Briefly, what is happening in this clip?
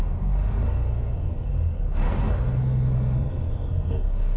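1994 Mack CL613 truck tractor's diesel engine idling steadily.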